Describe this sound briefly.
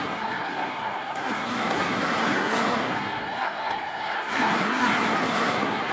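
Large arena crowd shouting and cheering steadily, swelling and easing in waves, through a tense badminton rally.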